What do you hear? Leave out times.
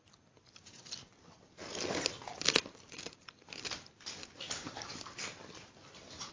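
Popcorn being crunched and chewed, in irregular bursts with short pauses.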